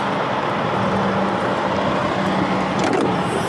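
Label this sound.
car door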